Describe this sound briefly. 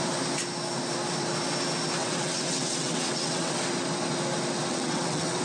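Steady hum of shop machinery around a band saw blade butt welder.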